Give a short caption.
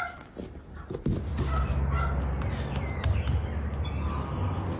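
Soft taps and pats of hands pressing and folding bread dough on a wooden board, with scattered faint bird and poultry calls in the background.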